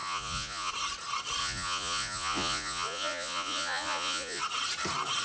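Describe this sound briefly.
A machete chopping into a felled palm trunk.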